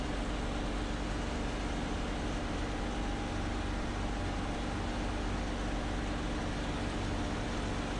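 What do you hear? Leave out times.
Heavy truck's engine running steadily under load uphill, heard from inside the cab.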